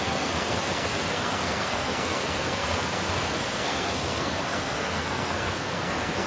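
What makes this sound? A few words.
stream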